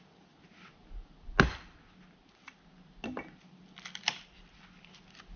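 Hatchet strikes on a piece of wood set on a stump chopping block: one sharp crack about one and a half seconds in, then a few lighter knocks.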